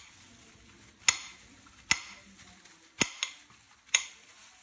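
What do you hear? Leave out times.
A kitchen knife slicing an unripe plantain into rounds on a ceramic plate, each cut ending in a sharp click of the blade against the plate.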